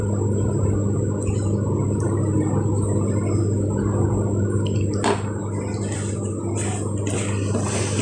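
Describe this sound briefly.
A steady low hum with a thin, faint high-pitched whine above it, unchanged throughout.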